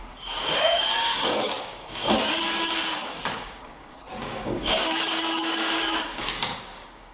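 Cordless drill running in three bursts as it works into a wooden corbel, each burst a steady whine. The motor winds up at the start of the first.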